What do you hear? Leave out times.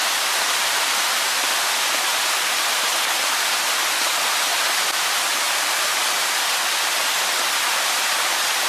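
Mountain stream rushing over rocks in small cascades: a steady, even rush of water with no pauses or changes.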